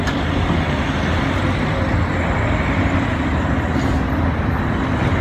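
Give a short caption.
Electric low-floor tram standing at a platform, its equipment giving a steady low hum and rumble.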